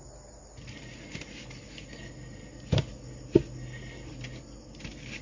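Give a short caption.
Steady high-pitched chorus of insects, with a handful of sharp knocks scattered through.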